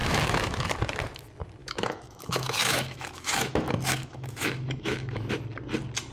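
A plastic-foil bag of Poca squid-flavoured puffed snack crinkling as a hand digs into it, then crisp crunching and chewing of the snack pieces in many short, sharp bites. A low steady hum runs under the chewing from about two seconds in.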